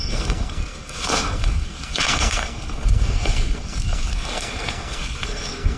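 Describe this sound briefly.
Footsteps through leaf litter and woodland undergrowth.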